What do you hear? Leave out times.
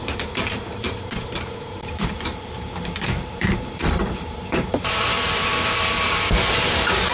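K'nex ball machine running: balls clicking and clattering through plastic track and lifts. It opens with a run of sharp separate clicks.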